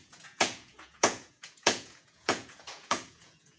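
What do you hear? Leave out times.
Blade chopping into a tree branch by hand.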